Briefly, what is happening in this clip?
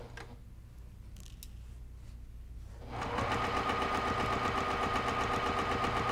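Electric sewing machine stitching a straight seam through quilting fabric and batting. It runs steadily in three stretches with short pauses between them. In the last stretch it speeds up, rising in pitch and getting louder.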